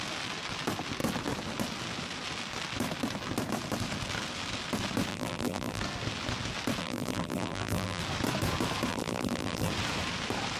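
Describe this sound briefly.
Aerial firework shells bursting.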